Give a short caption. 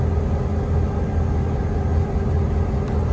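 Diesel freight locomotives idling at a standstill: a steady low engine rumble.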